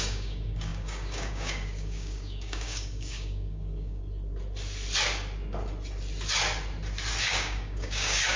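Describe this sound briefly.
A small hand tool scraping at a crack in a plaster ceiling, raking it open so it can be filled. It starts as a run of short, separate scrapes.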